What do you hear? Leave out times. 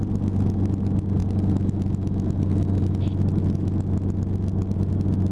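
Hughes 269B light helicopter's four-cylinder Lycoming piston engine and rotors heard from inside the cockpit: a steady, loud drone with a strong low hum, running evenly in flight.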